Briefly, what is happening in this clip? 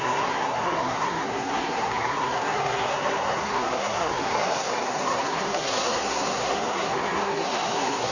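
Tokaido Shinkansen train running along the platform, a loud, steady rush of wheel and running noise that holds level throughout.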